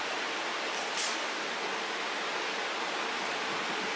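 A steady rushing noise, with one short sharp tick about a second in.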